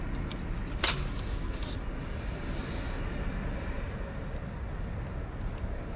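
A steady low rumble, with a few light clicks in the first two seconds and one sharper click about a second in.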